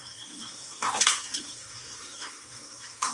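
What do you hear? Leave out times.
A metal spatula stirring chicken in thick gravy in a metal kadai.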